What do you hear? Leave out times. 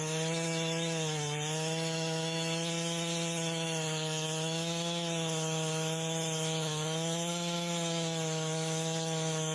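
Ported Stihl MS461 two-stroke chainsaw with a 36-inch bar running at full throttle through cypress, its engine pitch steady and slightly wavering under load.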